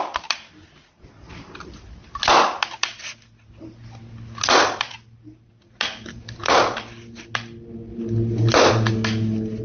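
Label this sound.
staple gun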